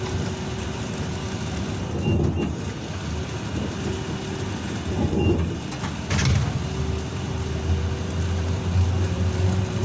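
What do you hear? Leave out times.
ZiU-682G trolleybus on the move.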